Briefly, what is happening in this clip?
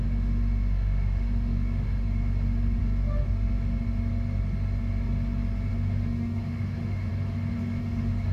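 Airport rail link electric train heard from inside the carriage while running at steady speed: a constant low rumble from wheels on track, with several steady humming tones layered over it.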